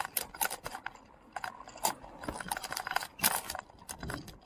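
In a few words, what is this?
vehicle rattle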